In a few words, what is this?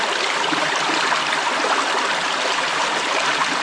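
brook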